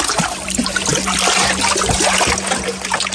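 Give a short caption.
Small lake waves lapping and sloshing against shoreline rock and the side of a beached canoe, in a run of irregular splashes.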